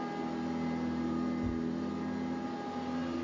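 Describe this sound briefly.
2007 Eureka High Filtration commercial upright vacuum cleaner running steadily as it is pushed back and forth over carpet, its motor hum shifting slightly with each stroke.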